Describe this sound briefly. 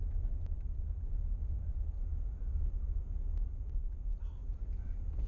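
Vehicle driving on a dirt road, heard from inside the cab: a steady low road and engine rumble, with a few faint sharp clicks.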